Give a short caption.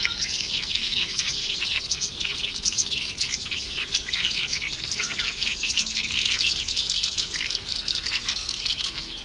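Black-browed reed warbler singing: a rapid, unbroken run of high, varied chattering notes.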